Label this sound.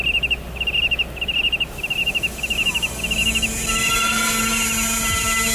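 cricket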